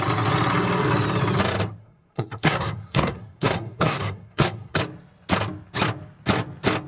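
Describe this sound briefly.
Cordless DeWalt drill driving a self-tapping screw into a car's sheet-metal floor pan.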